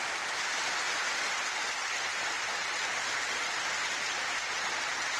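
A large hall audience applauding, a dense, steady wash of clapping from many hands on an old 1950s film recording.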